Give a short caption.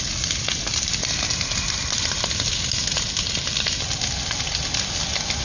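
A large bonfire of cut branches and brush burning, crackling and popping all through, with a few sharper pops standing out.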